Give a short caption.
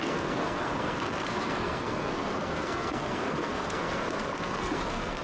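Steady rush of a high, fast-flowing river running over rocks.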